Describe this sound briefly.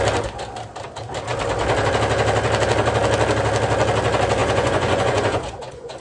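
Electric domestic sewing machine stitching a seam through layered gingham and terry cloth, the needle running in a fast, even rhythm.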